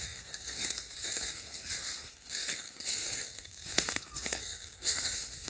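Footsteps crunching through a thick layer of dry fallen leaves on a woodland trail, at a steady walking pace of about one step a second, with one sharper crack about four seconds in.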